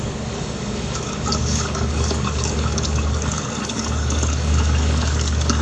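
Liquid being poured into a container while ethanol and distilled water are measured out as a substitute magnetic-compass fluid, over a steady low hum.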